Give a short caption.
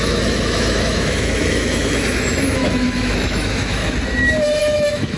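Massey Ferguson 240 tractor's diesel engine running steadily under load, hauling a trolley heaped with chopped maize silage.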